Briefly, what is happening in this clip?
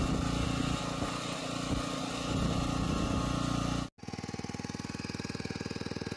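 Small engine of a tracked walk-behind cultivator running steadily as it pulls a plastic-mulch laying attachment along a potato row.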